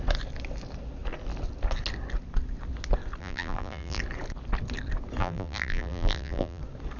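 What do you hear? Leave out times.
Close-miked eating: repeated bites, chewing and crisp crunching of chicken and fried food, a dense run of irregular wet clicks and crackles.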